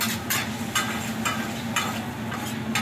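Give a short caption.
Food sizzling on a hibachi teppanyaki griddle while metal spatulas scrape and clack against the steel plate in quick, irregular strokes, over a steady low hum.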